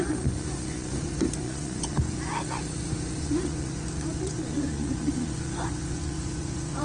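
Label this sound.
grill sizzle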